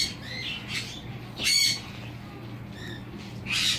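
Pet parrot giving three short, high squawks, one at the start, one about a second and a half later and one near the end. A low steady hum runs underneath.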